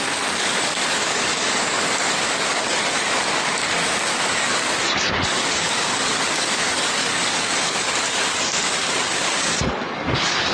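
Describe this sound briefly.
Heavy rain pouring steadily onto floodwater, a dense even hiss.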